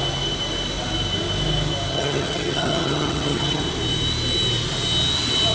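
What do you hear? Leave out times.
Eachine E129 micro RC helicopter flying low.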